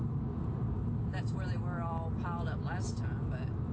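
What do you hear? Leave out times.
Steady, low road and engine noise inside a Chevy Spark's cabin at highway speed, with voices talking over it at times.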